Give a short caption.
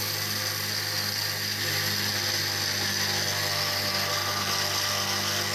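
Electric mixer grinder running at speed with a steady motor whine.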